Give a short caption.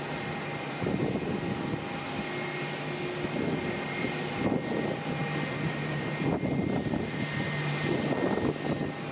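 Airliner engines running, a steady rush of engine noise with a constant high whine over a low hum.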